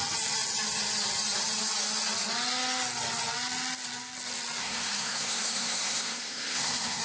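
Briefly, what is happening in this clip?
Electric angle grinder running steadily as it grinds rust off an iron railing, its whine wavering in pitch as the disc is pressed against the metal.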